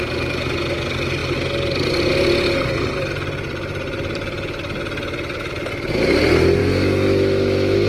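Taotao Zummer 50cc scooter engine running on the move, heard on board. About six and a half seconds in it revs up and accelerates, then holds a steady, higher drone.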